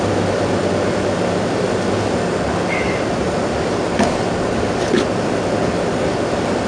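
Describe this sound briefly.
A plastic potato grow pot being emptied of potting mix onto a plastic tarp by hand.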